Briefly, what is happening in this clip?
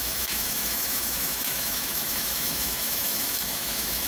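Lesli Colour Sprüher, a handheld colour-spark fountain stick, burning: a steady hiss of spraying sparks with sharp crackles now and then.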